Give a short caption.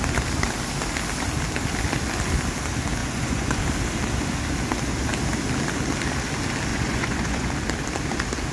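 Heavy rain falling steadily in a downpour, a continuous hiss with a low rumble underneath.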